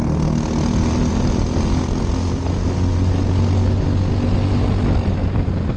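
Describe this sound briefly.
Briggs & Stratton LO206 single-cylinder four-stroke kart engine running hard at racing speed.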